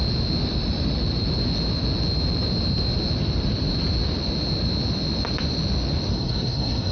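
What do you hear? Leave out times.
Night insects, crickets among them: a steady high-pitched trill, with sharper, faster chirps from other insects coming and going over it in several short spells. A few faint taps show through.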